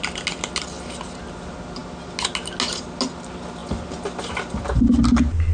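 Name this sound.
food containers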